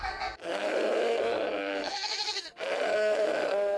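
A goat bleating loudly twice: two long, wavering bleats, the first about two seconds long, the second starting right after a brief break.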